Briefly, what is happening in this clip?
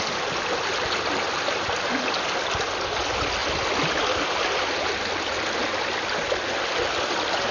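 Small freshwater lake waves washing steadily onto a sandy shore.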